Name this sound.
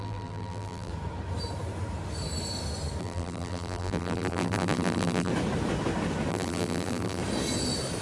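train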